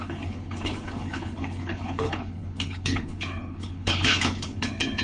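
Metal spatula stirring and scraping through a thick sauce in an aluminium kadhai, with short ringing scrapes, the loudest about four seconds in. A steady low hum runs underneath.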